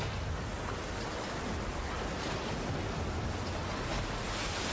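Heavy storm surf: a deep, steady rumble of breaking waves.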